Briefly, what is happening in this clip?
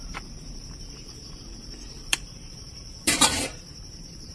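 Insects, crickets by their sound, chirping in a steady high continuous drone, over a faint low rumble.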